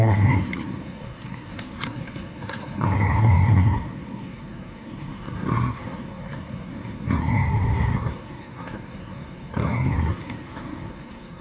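Woolly pig grunting five times, about two seconds apart, each grunt under a second long and the third one short.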